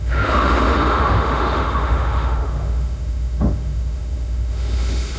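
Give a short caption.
A person taking slow, deep breaths, three in all.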